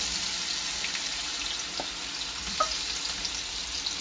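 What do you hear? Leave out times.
A few faint clicks.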